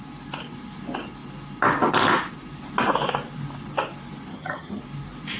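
Plastic clicks and knocks as the Kemei KM-600 grooming kit's trimmer heads are handled, pulled off and set down on the plastic stand and wooden table. The loudest cluster of knocks comes about two seconds in and another about three seconds in, with single light clicks between.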